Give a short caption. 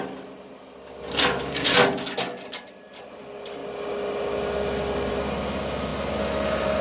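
Thomas 243HD turbocharged skid steer running steadily, with sharp metallic clanks from the lift chain and loader bucket in several quick bunches as it pulls a concrete-footed fence post out of the ground.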